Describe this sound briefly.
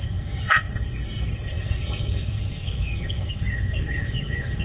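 Wild turkeys calling.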